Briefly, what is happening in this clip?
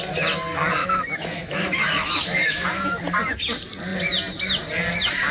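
A flock of geese, Canada geese among them, honking over and over, many short calls overlapping one another.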